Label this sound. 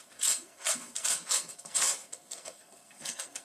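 toy blaster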